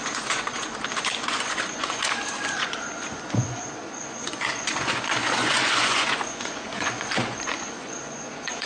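Clear plastic packaging crinkling and rustling in irregular bursts as it is handled, while a flexible vacuum hose and a cloth filter bag are unwrapped.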